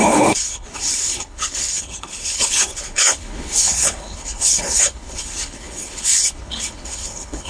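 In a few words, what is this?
knife quench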